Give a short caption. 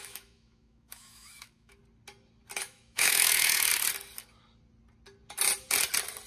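Impact wrench hammering as it loosens and backs out 3/8-inch grade 8 bolts tapped into a steel slide tube.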